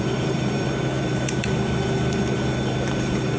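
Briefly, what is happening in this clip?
Steady machine hum at one constant low pitch, with a few sharp clicks over it.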